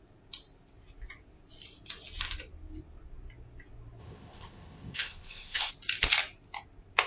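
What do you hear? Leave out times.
Samsung Galaxy A70's plastic back cover being pried and peeled off by hand, the adhesive crackling and tearing in short bursts, with a few sharp clicks.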